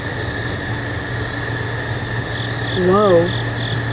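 Night chorus of insects and frogs: a steady high drone with a rhythmic chirp about three times a second over a low steady hum. About three seconds in, a person gives a short wavering hum.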